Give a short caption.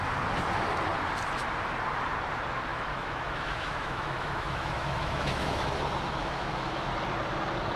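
A steam-hauled train rolling past and drawing away, its coach wheels clicking over the rail joints as the sound slowly fades. Later a diesel locomotive's engine is heard approaching and growing gradually louder.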